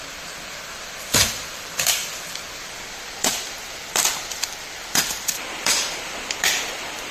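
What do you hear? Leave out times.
Wood being chopped.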